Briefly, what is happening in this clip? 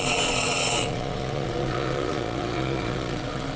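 Bench grinder motor running steadily while a steel twist drill bit is pressed to the spinning stone wheel in three passes to sharpen its dull cutting edge.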